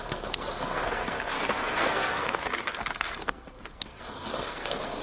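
A plastic bag of dry cat food rustling as kibble is poured into a plastic tub, a steady rustle that swells in the middle, with a few sharp clicks in the second half.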